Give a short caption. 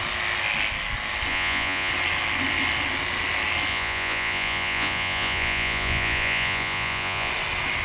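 Corded electric horse clippers running with a steady motor hum as they trim the hair on a horse's head around the ears and forelock.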